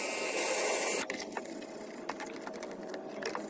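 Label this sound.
pressure washer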